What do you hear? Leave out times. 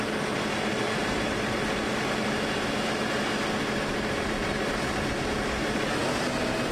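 Cummins ISX diesel engine of a Kenworth T800 crane truck running steadily while the Altec crane's boom is worked.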